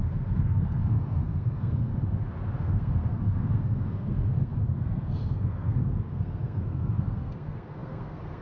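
Steady low outdoor rumble across an airfield, dropping in level about seven and a half seconds in.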